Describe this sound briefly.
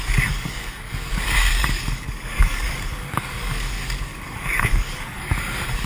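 Skis sliding and scraping over packed, uneven snow, with wind rumbling on the microphone.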